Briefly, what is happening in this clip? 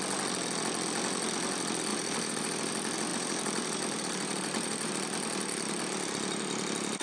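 Evolution 20cc two-stroke gas engine on a radio-controlled model airplane running at high revs.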